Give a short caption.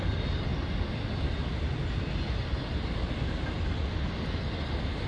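Freight train rolling past on the main line: a steady rumble of cars with wheels clicking over the rail joints.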